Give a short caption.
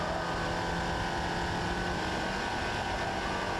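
SEAT Leon CUPRA 280's turbocharged 2.0-litre four-cylinder engine held at steady high revs at full speed, with tyre and wind noise.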